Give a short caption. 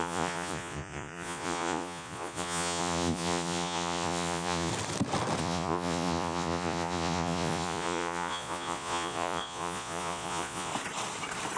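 Packaging waste being crumpled and handled: a continuous, dense crackling and rustling made of many fine crackles.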